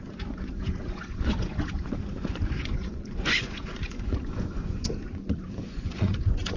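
Wind rumbling on the microphone in an open bass boat, with scattered small knocks and clicks and a brief hiss about three and a half seconds in.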